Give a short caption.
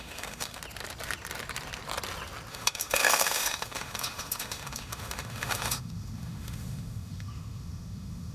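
A run of clicks and knocks.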